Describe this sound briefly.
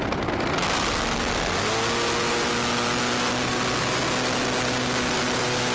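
Extra 300 aerobatic plane's engine and propeller heard from on board.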